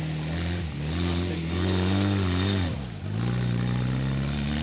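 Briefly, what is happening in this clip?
Small tractor's engine labouring through mud, its pitch rising and falling as the throttle is worked.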